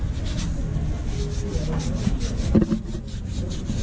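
Cloth rag scrubbing the sole edge of a white sneaker in quick repeated strokes during a cleaning, with one louder knock about three seconds in.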